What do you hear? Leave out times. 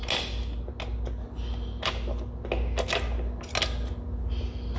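Steel gears and shifter parts of a Peerless 2300 four-speed transaxle clinking and clicking as they are slid onto their shafts and set into the case by hand. The clicks come irregularly.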